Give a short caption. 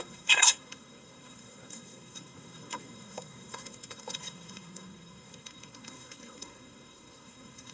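Hands working a craft at a table: handling of an apron and canvas with scattered sharp clicks and taps.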